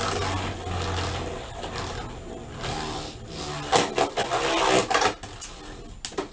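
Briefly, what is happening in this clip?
Beyblade Burst spinning tops whirring and grinding across a plastic stadium, with repeated sharp clashes.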